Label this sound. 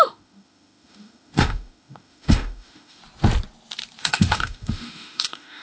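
doll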